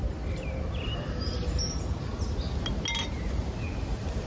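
Steady low rumble of wind on the microphone, with faint bird chirps now and then. About three seconds in come a few light clicks of tableware.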